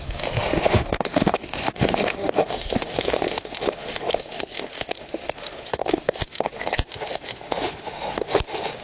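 Airsoft guns fired in single shots: a series of sharp cracks, a few a second at uneven spacing, starting about a second in, over rustling of gear and dry grass.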